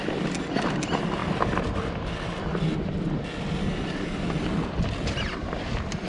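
A mountain bike riding fast down a dirt trail: steady wind rush over the microphone and tyre noise, with scattered clicks and rattles as the bike goes over bumps.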